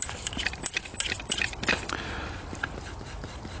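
Light metallic clicks and scrapes of a direct-thread 5.56 suppressor being screwed onto an AR-15's half-by-28 muzzle threads: a string of irregular ticks in the first two seconds, fading to faint handling noise.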